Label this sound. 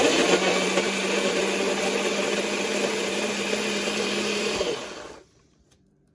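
blender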